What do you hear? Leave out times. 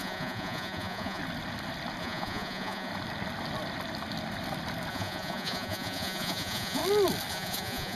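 Hot oil in a turkey-fryer pot sizzling and bubbling in a steady hiss as a whole turkey is lowered in and the oil foams up, over the propane burner.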